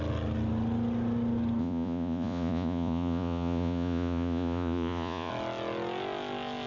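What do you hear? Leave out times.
Formula Offroad racing 4x4's engine running hard under throttle.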